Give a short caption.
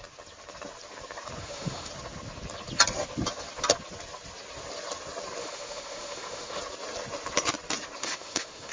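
Fish soup simmering in an aluminium pot, bubbling steadily.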